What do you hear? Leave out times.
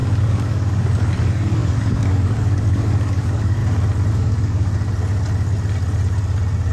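Off-road vehicle engine running steadily at low speed, a constant low drone, with its pitch rising and falling a little a couple of times.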